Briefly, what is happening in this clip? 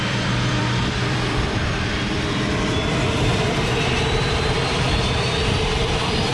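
Turboprop skydiving plane's engines running on the ground: a loud, steady low drone with a faint high turbine whine.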